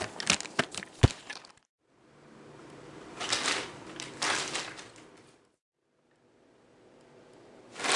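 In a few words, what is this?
plastic bag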